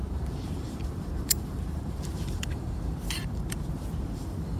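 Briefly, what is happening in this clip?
Metal dirk fittings handled in gloved hands as the blade is drawn from its scabbard.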